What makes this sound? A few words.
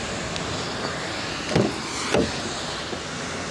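car door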